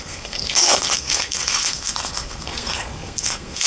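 Crinkling and rustling of the plastic wrapping on panty liners being handled, in a few short faint bursts, the clearest about a second in and near the end.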